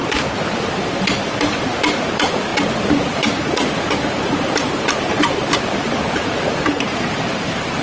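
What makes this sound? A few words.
clicks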